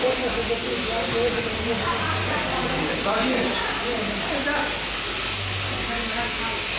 Str. Xenofontos, Corfu, Greece - Spirou Plaskoviti Square - Πλατεία Σπύρου Πλασκοβίτη
People are talking. A drill creates a low-fi soundscape.